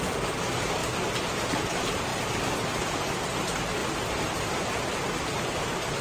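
Heavy rain falling steadily, an even hiss of rain on wet concrete.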